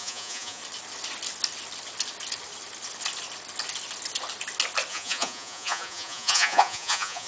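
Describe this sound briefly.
Golden retriever digging and pawing in a muddy puddle: wet splashes and squelches of mud and water.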